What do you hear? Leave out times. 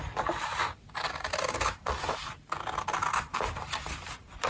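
Scissors cutting through a sheet of designer paper along a score line.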